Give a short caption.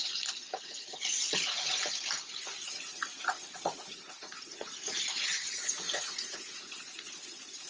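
Seasoned chicken thighs sizzling in hot olive oil in a frying pan, a steady hiss with scattered pops and crackles.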